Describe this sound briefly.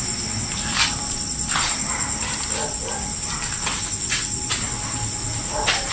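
Crickets chirping steadily, a continuous high-pitched ring, with irregular footsteps on a concrete path.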